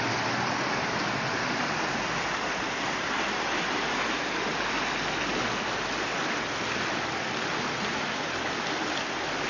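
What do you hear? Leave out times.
Fast, shallow river current rushing and burbling over stones and riffles: a steady, even rush of water.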